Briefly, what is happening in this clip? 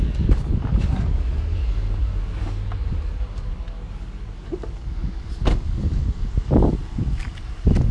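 Low steady rumble inside a 2007 Chevrolet Tahoe's cabin with scattered knocks from moving about in the seats.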